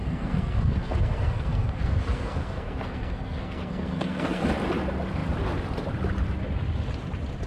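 Wind buffeting the microphone at an open lakeshore, a gusty low rumble that swells about halfway through, with a faint steady low hum underneath.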